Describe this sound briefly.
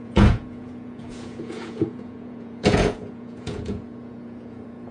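Kitchen cupboard and large plastic bowl knocking and clattering as a bowl is fetched.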